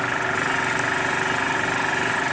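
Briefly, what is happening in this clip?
Single-cylinder GX-type petrol engine of a portable generator running steadily at an even speed on its newly fitted carburettor, the hard-starting fault cured.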